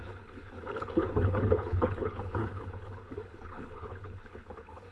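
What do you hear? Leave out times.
Sea kayak being paddled: water splashing and slapping against the hull and paddle blades in irregular strokes.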